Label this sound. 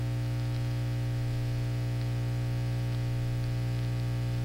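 electrical hum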